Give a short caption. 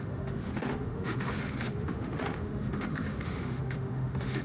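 Plastic blister-pack cards of Hot Wheels cars clicking and rustling now and then as they are flipped through and pulled from a cardboard display rack, over a steady low hum.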